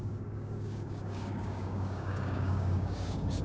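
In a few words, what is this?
vehicle engine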